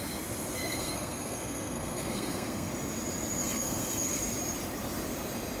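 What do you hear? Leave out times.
Double-stack container well cars of a CN intermodal freight train rolling by on a curve: a steady rumble of wheels on rail.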